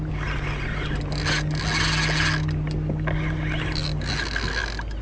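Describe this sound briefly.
Spinning fishing reel cranked to take up line on a hooked fish, under wind on the microphone that comes and goes.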